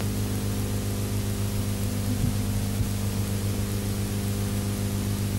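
Steady electrical hum with a faint hiss on an old soundtrack, with a single small click about two and a half seconds in.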